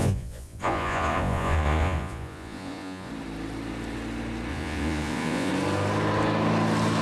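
A car door shuts, then the Talbot Solara's four-cylinder petrol engine starts and is revved. The car pulls away, the engine note rising steadily as it accelerates.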